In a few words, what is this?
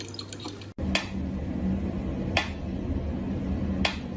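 metronome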